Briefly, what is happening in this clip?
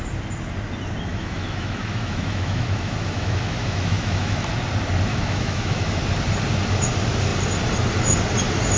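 EP07 electric locomotive running slowly at close range.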